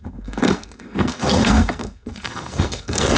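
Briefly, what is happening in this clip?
Cardboard shipping box being torn open and handled.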